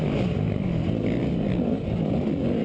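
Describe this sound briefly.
Off-road dirt bike engine heard close up from on board, revving up and down continuously as the throttle is worked along a rough trail.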